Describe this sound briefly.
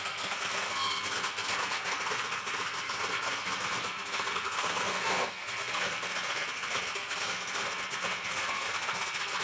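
Chevrolet El Camino's engine running, loud and steady.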